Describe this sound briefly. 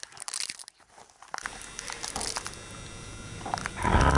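Crackling and scattered clicks like radio or TV static, which settle into a steady hiss with faint thin tones.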